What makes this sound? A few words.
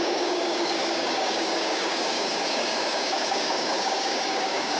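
freight train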